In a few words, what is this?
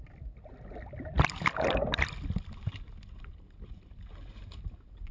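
water splashing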